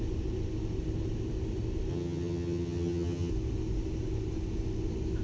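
Cabin sound of a Boeing 747-400 Combi taxiing: the General Electric engines' steady hum at low thrust over a continuous low rumble, heard through the fuselage from a seat over the wing.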